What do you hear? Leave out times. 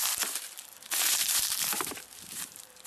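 Plastic bag wrapping and packing tape crinkling and rustling in bursts with short pauses as a parcel is pulled open by hand.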